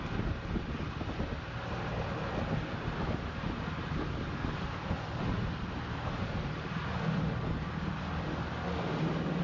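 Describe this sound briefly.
Honda four-stroke outboard running with the boat under way, over the rush of water and wind buffeting the microphone. The boat has strayed off the channel onto shallow mud, and the propeller is churning it up; its note shifts a couple of times.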